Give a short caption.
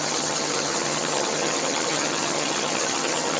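Frick 00 circular sawmill running, heard from under the carriage next to its feed chain, with a steady mechanical clatter from the carriage drive.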